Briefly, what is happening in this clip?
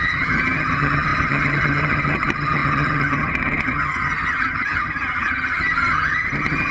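Small robot's electric drive motors whining as it drives, the pitch sliding up and down as it speeds up, turns and slows, over a steady low running noise.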